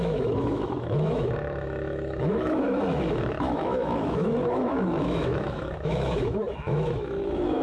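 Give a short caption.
Lions snarling and roaring in a fight, a male and lionesses calling over one another in many overlapping calls that rise and fall without a break.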